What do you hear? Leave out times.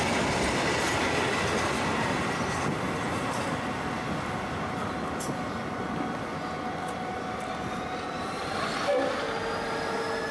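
Container freight wagons rolling past at close range.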